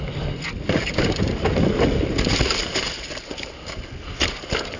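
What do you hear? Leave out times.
Downhill mountain bike ridden fast over a rough trail of roots and rocks, heard from a camera on the rider: continuous rattling and knocking of the bike and tyre noise on dirt and stone.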